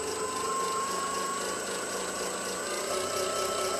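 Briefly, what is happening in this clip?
Electric pre-rotator motor spinning up a gyroplane rotor head through a toothed belt drive.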